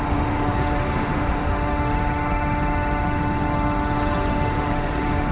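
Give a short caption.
Yamaha FZ6 Fazer 600's inline-four with a straight-piped exhaust, holding a steady cruising note at highway speed over a heavy rush of wind on the microphone.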